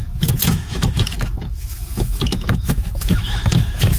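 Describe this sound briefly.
Irregular metallic clicks, clinks and scrapes of hand tools and loose hardware being worked at a car's clutch pedal bracket under the dashboard.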